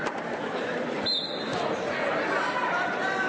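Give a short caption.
Many spectators talking and calling out at once in a gymnasium.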